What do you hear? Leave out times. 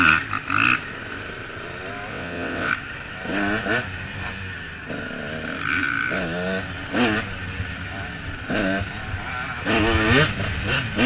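Dirt bike engine revving up and down through the gears while riding a bumpy trail, heard from the rider's helmet. Sharp knocks and thumps break in now and then.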